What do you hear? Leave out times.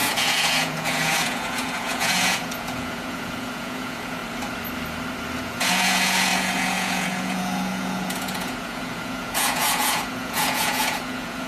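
Large-format inkjet printer running a print head cleaning cycle.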